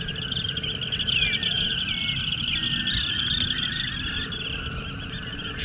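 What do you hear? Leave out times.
Calls from a large flock of wading shorebirds: a dense chorus of trills and chirps.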